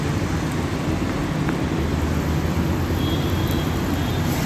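Oil sizzling with a steady hiss around yellow-pea tikkis shallow frying in a nonstick pan, over a constant low rumble.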